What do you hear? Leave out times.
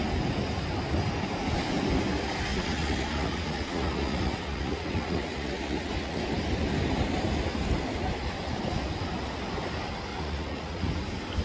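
Sea surf breaking and washing over shore rocks, with wind rumbling on the microphone: a steady, unbroken noise.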